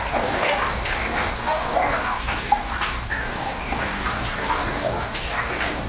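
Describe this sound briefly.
Water splashing and sloshing around the legs of someone wading through knee-deep water in a flooded mine adit, in an uneven, continuous run of splashes.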